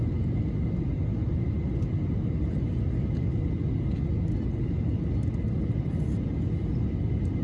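Jet airliner cabin noise in flight: a steady low rumble of engines and rushing air, heard from inside the cabin by the window.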